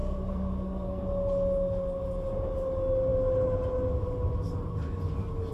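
A Bombardier/Alstom class 422 S-Bahn electric multiple unit running, its traction drive whine falling steadily in pitch as the train slows, over a steady low rolling rumble.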